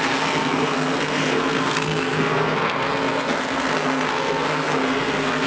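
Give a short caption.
A pack of Whelen Modified Tour race cars' V8 engines running at speed together, a loud, steady, dense engine sound.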